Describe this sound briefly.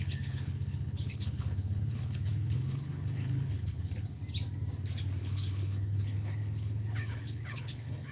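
Newborn Shih Tzu puppies nursing.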